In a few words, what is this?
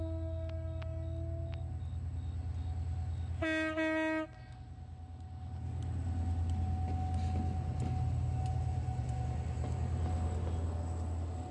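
diesel locomotive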